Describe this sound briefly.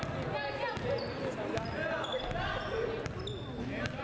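Basketball being dribbled and bounced on a hardwood gym floor, under the overlapping voices of players and spectators echoing in a large gymnasium.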